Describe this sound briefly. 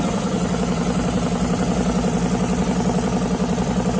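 Electric piston air compressor running steadily, its pump strokes giving a fast, even pulse. The head valves are not holding the air and blow it back out, which the owner gives as the reason the compressor only reaches about 40 psi.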